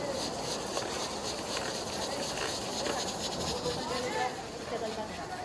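Commercial kitchen noise: a steady hiss of burners and steam, with a ladle stirring in a pressure-cooker pot and voices in the background.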